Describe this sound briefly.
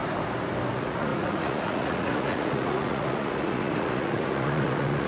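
Steady, fairly loud outdoor background noise: an even rushing din with no distinct events and a faint steady high whine above it.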